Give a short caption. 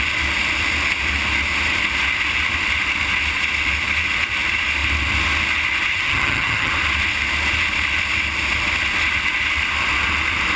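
Steady rush of wind and tyre noise on asphalt from travelling along a highway, a constant hiss over a low rumble, with no change in speed or pitch.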